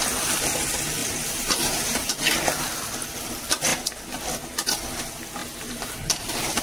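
Pre-cooked mutton pieces frying and sizzling with onions and tomatoes in a metal kadai as they are stirred with a metal slotted spoon. The spoon scrapes and clicks against the pan now and then over the steady sizzle.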